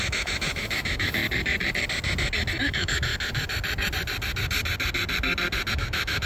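Spirit box radio scanner sweeping through stations: a steady static hiss chopped several times a second, with a brief louder fragment near the end.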